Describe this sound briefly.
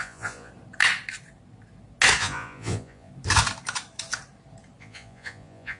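Sharp plastic clicks and cracks as a knife blade pries apart the glued seam of a plastic phone charger case, with four louder snaps among lighter ticks of the blade and case being handled.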